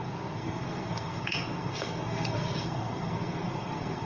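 A few light clicks of a utensil against a steel cooking pot, the sharpest about one and a half seconds in, over a steady low hum, as salt is added to the pot of spiced water on the stove.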